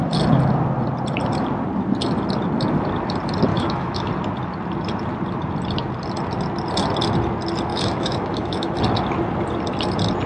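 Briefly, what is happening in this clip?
Bicycle ride on a paved path.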